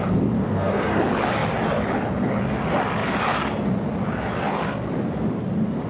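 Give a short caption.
The long rumble of an atomic bomb blast: a dense, steady noise that sets in with a sudden bang just before and fades slowly, with slow swells through it.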